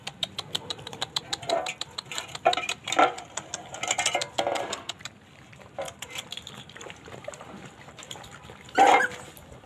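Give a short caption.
Weaning puppies eating from an enamel metal plate on concrete, with the plate clinking under them.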